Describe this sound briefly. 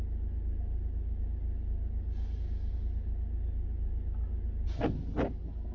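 Steady low rumble of a car standing at an intersection, heard from inside the cabin.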